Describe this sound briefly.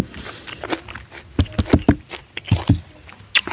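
A person chewing and smacking while eating fried fish head and rice by hand: a steady run of many short, wet mouth clicks.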